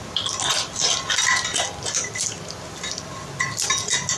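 Light metallic clinks and taps of kitchen utensils against metal containers, coming in irregular clusters.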